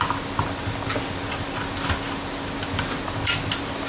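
Small metal clicks and ticks of a screwdriver and tiny screws being worked on the Kodak Retina IIIc camera body during disassembly, with a sharper click about three and a half seconds in.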